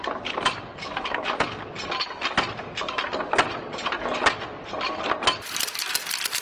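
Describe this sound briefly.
Power hammer pounding red-hot iron in rapid, even blows.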